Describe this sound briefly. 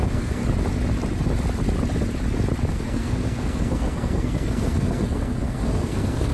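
A small boat's engine running steadily under way, with wind buffeting the microphone.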